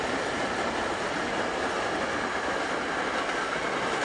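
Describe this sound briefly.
Freight train of covered hopper wagons passing, wheels running on the rails.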